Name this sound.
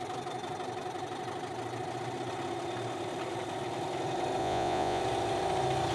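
outboard motor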